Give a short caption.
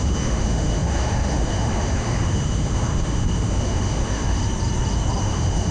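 Crickets and other night insects chirping steadily, one high, evenly pulsing trill over several held tones, above a low rumble. A few sharp ticks stand out now and then.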